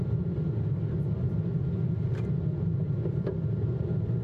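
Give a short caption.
Boeing 777-200ER's GE90 turbofan engines at takeoff thrust, heard from inside the cabin through the takeoff roll and liftoff. A loud, steady deep rumble with a faint steady whine above it.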